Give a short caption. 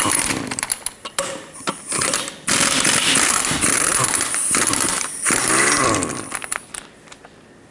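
Pneumatic impact wrench spinning off a wheel's 22 mm lug nuts one after another.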